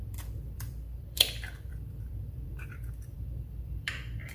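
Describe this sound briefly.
Eggs being cracked open over a bowl of flour: a handful of short, sharp taps and shell cracks.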